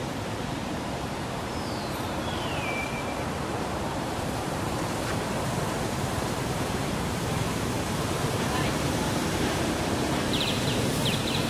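Steady rushing outdoor background noise, growing slightly louder. A thin whistled call falls in pitch about one and a half seconds in, and a quick high chirping trill comes near the end.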